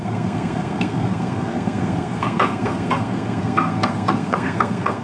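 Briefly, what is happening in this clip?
Kitchenware clicking and knocking as a blender cup and bowl are handled.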